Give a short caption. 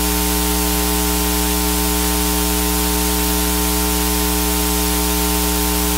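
Steady electrical mains hum, a low buzz with many even overtones, unchanging throughout.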